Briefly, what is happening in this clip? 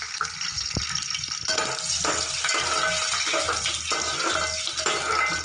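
Raw groundnuts (peanuts) frying in hot oil in an aluminium pot: a steady loud sizzle sets in as they go into the oil.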